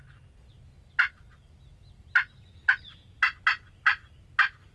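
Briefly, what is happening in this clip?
Wild turkeys calling.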